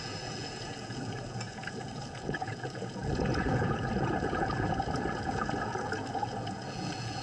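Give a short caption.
Scuba diver's exhaled bubbles heard underwater.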